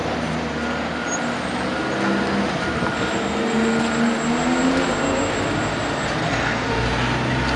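Heavy diesel traffic: a Freightliner fire engine's Detroit Diesel 6V92 pulling away, its engine note rising as it accelerates. A heavy truck's deep rumble comes in close by near the end.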